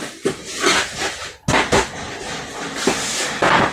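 Large cardboard box being handled and opened: a string of short scrapes and rustles of cardboard, the loudest near the end.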